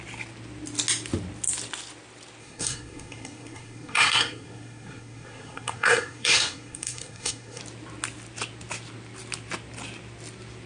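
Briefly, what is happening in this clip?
Slime squeezed and stretched by hand, giving irregular sticky pops and crackles at uneven intervals, some much louder than others.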